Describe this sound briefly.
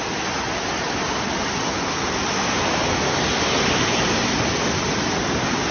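Ocean surf breaking and washing around the shallows: a steady rush of water that swells a little now and then.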